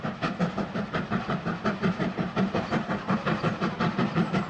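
Steam locomotive hauling a train, its exhaust chuffing in a fast, even rhythm of about five beats a second.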